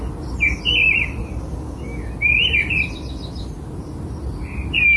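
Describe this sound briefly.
Small songbirds chirping in short, repeated phrases, over a low steady hum.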